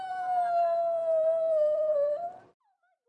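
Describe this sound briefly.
Pug howling.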